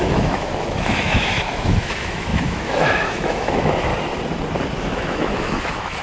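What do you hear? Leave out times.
Wind buffeting the GoPro microphone while cross-country skiing, over the steady hiss of Atomic Skin classic skis gliding in groomed tracks.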